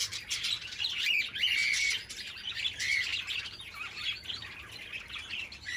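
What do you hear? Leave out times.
Budgerigars chattering: a steady run of warbles, chirps and squawks from several birds, without pause.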